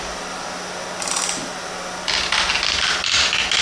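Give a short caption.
Computer keyboard typing in short bursts of key clicks with pauses between.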